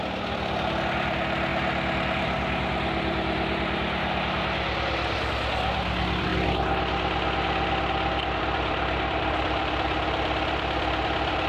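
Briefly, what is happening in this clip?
Opel Olympia Rekord's 1.5-litre inline four-cylinder engine running steadily on a test stand, out of the car.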